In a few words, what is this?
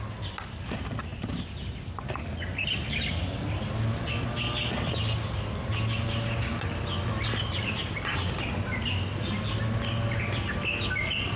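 aluminium foil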